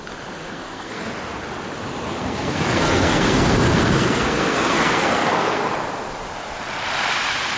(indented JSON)
{
  "title": "豐原里, Taitung City - the waves",
  "date": "2014-09-04 14:42:00",
  "description": "At the seaside, Sound of the waves, Very hot weather\nZoom H6 XY+Rode Nt4",
  "latitude": "22.72",
  "longitude": "121.12",
  "altitude": "7",
  "timezone": "Asia/Taipei"
}